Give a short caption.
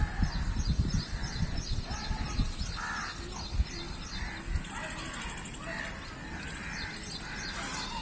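Outdoor ambience of birds calling.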